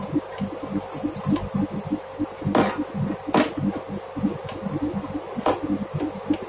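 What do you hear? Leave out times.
Knitting needles clicking against each other as stitches are worked.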